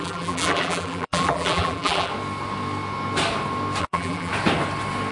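A handful of irregular sharp knocks, like blows of a tool on wood or a chopping block, over a steady background hum. The sound cuts out completely twice for an instant, a little over a second in and again about four seconds in.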